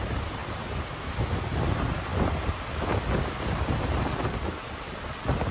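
Storm-surge floodwater rushing and churning through a flooded parking garage, with strong wind buffeting the microphone in a steady low rumble.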